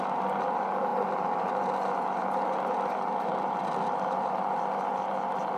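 LGB garden-railway model VT 98 railbus running along the track: a steady mechanical running sound with a constant whine, its pitch shifting slightly near the end.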